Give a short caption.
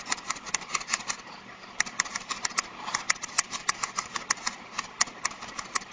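Hair-cutting scissors snipping faintly and rapidly up into the ends of a section of hair held between the fingers (point cutting).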